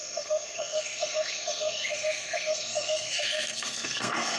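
Birds chirping over a high steady insect trill, with one short call repeated about four times a second that stops a little past halfway. Near the end a paper book page rustles as it is turned.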